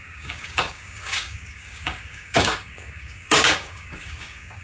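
A handful of short, sharp knocks and clinks from hand tools being handled at a wooden stool, about five in all, the loudest near three and a half seconds in.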